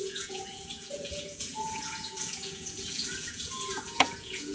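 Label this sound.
melody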